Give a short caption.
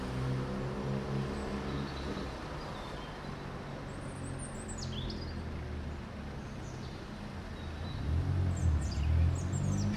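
Street ambience.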